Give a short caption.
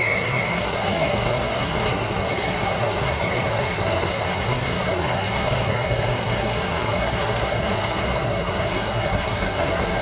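Diesel-hauled freight train running across a river bridge.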